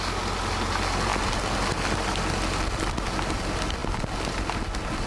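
Rain falling on a vehicle: a steady hiss dotted with many small drop ticks, over a low steady rumble.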